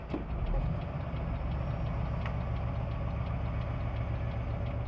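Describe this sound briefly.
Vehicle engine idling steadily, heard from inside the cab.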